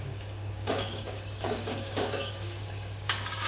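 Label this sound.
frying spices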